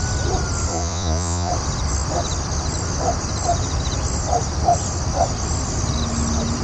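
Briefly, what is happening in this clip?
Outdoor ambience of insects trilling steadily in a high, finely pulsing band, over a low rumble.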